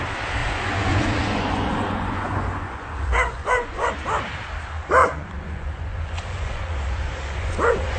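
A dog barking: a quick run of about five short barks about three to five seconds in, and one more near the end, over a steady low rumble.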